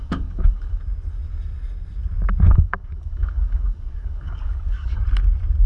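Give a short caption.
A small fishing boat at sea gives a steady low rumble, with scattered knocks and clicks.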